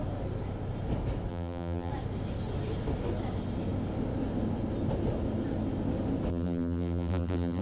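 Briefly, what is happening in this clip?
Mizushima Rinkai Railway MRT300 diesel railcar running, with a steady low engine hum and occasional sharp clicks of the wheels over rail joints.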